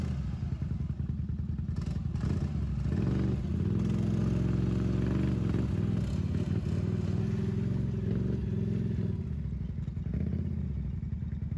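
Honda four-wheeler's single-cylinder engine revving up and easing off again and again as the ATV churns through a deep mud hole, with some clattering.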